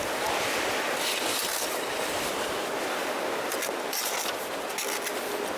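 Plastic snow shovel scraping and scooping deep snow: a few short scrapes about a second in and a cluster of them around four to five seconds, over a steady hiss.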